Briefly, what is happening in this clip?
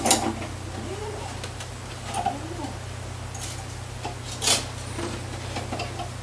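Light, scattered clicks and taps from guitar strings and metal hardware being handled on a hollowbody electric guitar during restringing.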